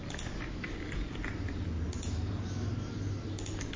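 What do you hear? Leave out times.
Computer keyboard keystrokes and mouse clicks, a handful of scattered clicks over a low steady hum.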